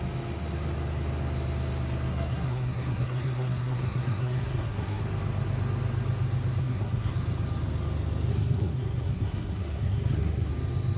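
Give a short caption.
Two GE ES44DC diesel locomotives, with V12 engines, pulling hard up a grade with a loaded coal train.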